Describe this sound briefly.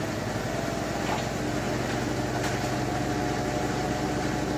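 Washing machine drum spinning.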